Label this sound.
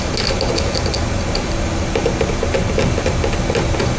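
gramophone record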